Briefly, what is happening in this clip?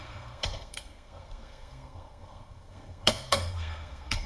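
Sharp metallic clicks and clinks of hand tools and metal transfer-case parts being handled, coming in about four quick pairs with a brief ring after each.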